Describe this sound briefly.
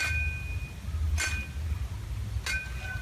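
Machete chopping at a thin bamboo stem.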